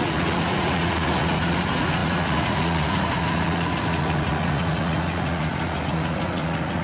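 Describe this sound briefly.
Kubota DC-105X rice combine harvester's diesel engine running under load as the machine travels and cuts.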